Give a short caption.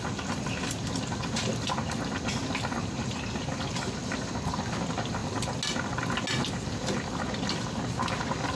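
Coconut-milk fish stew simmering in a metal pot with a steady bubbling hiss. A metal ladle clinks sharply against the pot several times as it is stirred.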